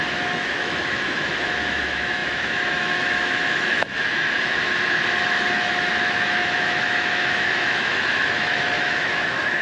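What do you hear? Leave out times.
Steady drone of construction-site machinery.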